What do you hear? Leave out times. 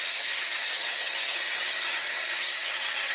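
Jet airliner engines at take-off thrust on departure: a loud, dense roar with a deep rumble.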